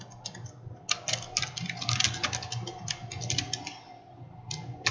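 Typing on a computer keyboard: a few scattered keystrokes, then a quick run of keys for a few seconds, a short pause, and more keystrokes near the end.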